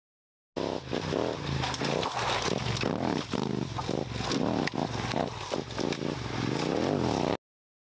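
Yamaha Ténéré 700's parallel-twin engine revving up and down over and over as the bike is ridden off-road on a rocky trail, with sharp clatter of stones under the tyres. It starts abruptly about a second in and cuts off suddenly near the end.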